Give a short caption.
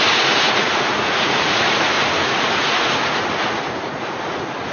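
Heavy rain pouring down onto a road and waterlogged ground, a steady dense hiss.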